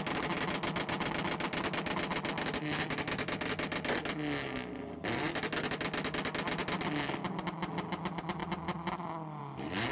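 A Honda car engine revved hard through a loud exhaust, held high with a rapid crackling pulse and swinging up and down in pitch, easing off briefly about four seconds in and again near the end.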